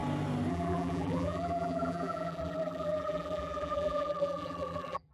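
Fire engine siren wailing: the tone sinks slowly, sweeps up about a second in, then slides slowly down again, over a low engine rumble. It cuts off abruptly near the end.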